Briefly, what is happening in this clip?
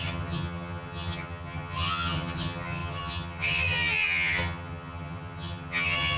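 Mukbang eating sounds: soft mouth clicks and chewing while eating by hand.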